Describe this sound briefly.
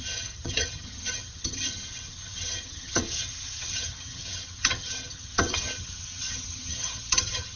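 Metal spatula scraping and clicking against a frying pan as whole crickets are stirred and dry-roasted, irregular strokes throughout, over a light steady sizzle.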